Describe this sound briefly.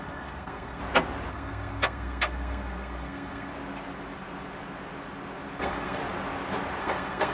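Steel body panels and hinge pins of a go-kart being handled and fitted.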